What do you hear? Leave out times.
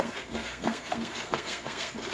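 Wire whisk beating thick cake batter by hand in a plastic bowl: quick, uneven scraping and slapping strokes as the flour is worked into the mixture.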